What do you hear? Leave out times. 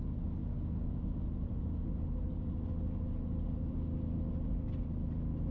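Tractor-trailer's diesel engine droning steadily under way, with road rumble.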